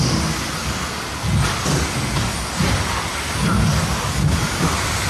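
Radio-control 2WD buggies racing on a turf track: motor and tyre noise that rises and falls as the cars pass, with a few sharp knocks from cars landing or hitting the track edges.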